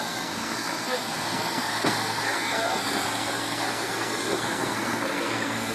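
Steady low bass tone from two Sundown ZV15 15-inch subwoofers playing inside the sealed car during a timed SPL metering run, heard muffled through the closed body. It holds without change, with one small tick about one and a half seconds in.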